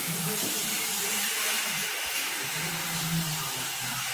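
A steady airy hiss of room noise, with faint low sounds coming and going underneath.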